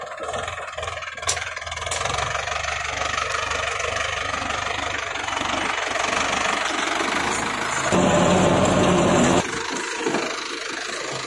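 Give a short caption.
Tractor's diesel engine running steadily while it works the field.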